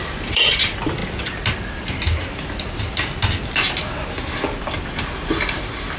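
Metal knife and fork clinking and scraping on a ceramic plate: a sharp clink about half a second in, then scattered lighter taps.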